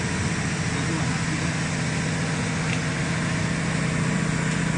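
Glue-spraying composite machine for non-woven cotton running, its rollers and web feed giving a steady mechanical hum with a low drone.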